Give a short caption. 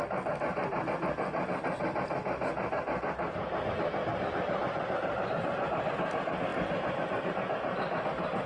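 Onboard sound system of a KM1 gauge 1 model of the class 50.40 Franco-Crosti steam locomotive, playing rapid exhaust chuffs as the model runs.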